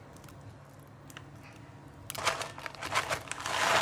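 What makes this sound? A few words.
plastic packet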